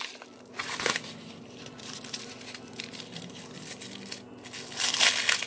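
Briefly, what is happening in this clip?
Yellow padded paper mailer being handled and torn open.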